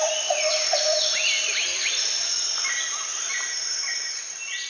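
Night ambience of crickets chirring steadily, with scattered short gliding calls over them, fading out near the end.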